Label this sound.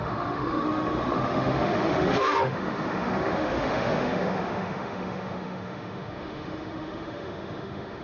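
truck horn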